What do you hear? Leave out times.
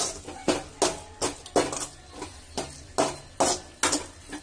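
Steel spoon scraping and clinking against a metal kadai as bitter gourd fry with grated coconut is stirred.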